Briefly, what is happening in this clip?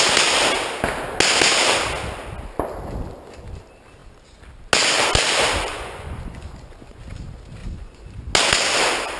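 A string of gunshots from a competition shooter's firearm: about ten shots, mostly in quick pairs.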